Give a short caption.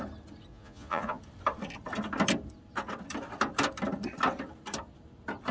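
Hand ratchet clicking in short runs as screws are backed out of a Chevy S10 pickup's plastic grille and headlight surround, with knocks and rattles of the loosened parts. The clicking comes in quick clusters for most of the time.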